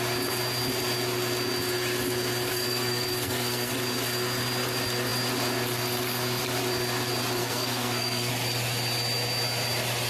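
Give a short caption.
Bissell Helix Turbo upright vacuum cleaner running steadily, sucking crunchy, gritty dirt and fluff through its hose and crevice tool.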